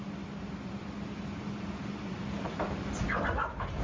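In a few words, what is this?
dump truck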